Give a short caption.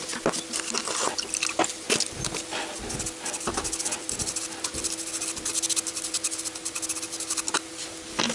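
Scattered metal clicks and light knocks from valves being pulled out of an aluminium 8-valve cylinder head and handled.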